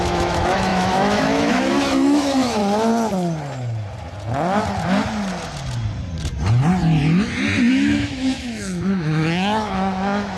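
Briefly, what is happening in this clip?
Rally car engines revving hard past the microphone. The pitch climbs and drops again and again as the drivers change gear and lift off through the bends.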